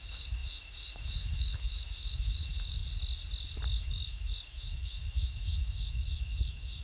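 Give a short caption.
Crickets chirping in a steady, fast-pulsing chorus.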